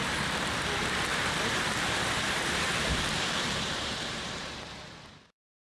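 A steady hissing noise with no pitch or rhythm that fades over its last second and stops abruptly about five and a half seconds in.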